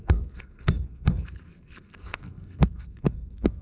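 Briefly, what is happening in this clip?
Sharp knocks of a metal shingle ripper bar striking into asphalt roof shingles and nails, about seven strikes in two quick groups.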